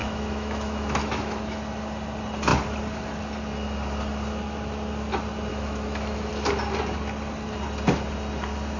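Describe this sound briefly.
John Deere excavator's diesel engine running steadily while the machine tears into a building.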